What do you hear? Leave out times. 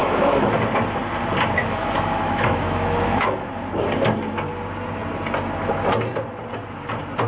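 Liebherr R911B crawler excavator's diesel engine running, its note rising and falling with the load as the machine tracks and swings its boom. A few sharp knocks now and then.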